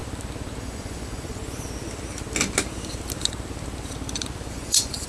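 Shrink-wrapped cardboard trading-card hobby boxes being handled on a table: scattered light taps and clicks, a soft rustle about two and a half seconds in, and one sharp click about four and a half seconds in.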